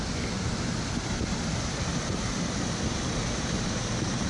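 Steady rushing of a small river tumbling over rocky cascades, with a low rumbling of wind buffeting the microphone underneath.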